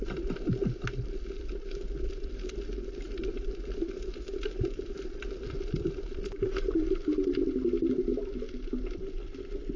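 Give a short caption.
Underwater sound picked up by a camera on a coral reef: a muffled, steady water noise with a low hum beneath it and scattered small clicks and crackles.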